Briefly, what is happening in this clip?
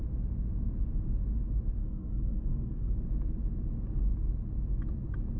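Road and engine noise inside a Mini Countryman's cabin while driving, a steady low rumble.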